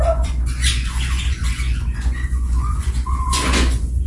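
Chickens clucking softly, with scattered short chirps, and a brief noisy rustle about three and a half seconds in. A steady low hum runs underneath.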